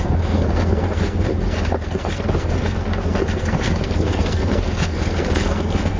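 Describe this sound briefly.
Polaris RZR side-by-side UTV's engine running steadily with a low drone as it drives over a rocky trail, with clicks and rattles from the rough ground.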